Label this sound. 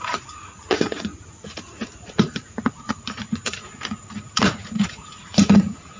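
knocks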